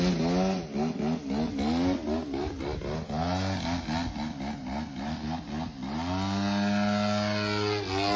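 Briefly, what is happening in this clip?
Model aerobatic plane's motor and propeller running hard, the pitch rising and falling with the throttle as it flies aerobatic manoeuvres and hangs on its propeller.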